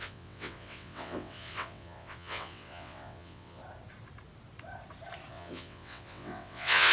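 Soft paper rustles and small handling clicks as waxed thread is drawn through the folded signatures of a hand-sewn book, with a louder rustle of paper pages being lifted and turned near the end.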